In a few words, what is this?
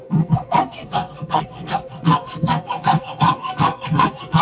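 jeweler's saw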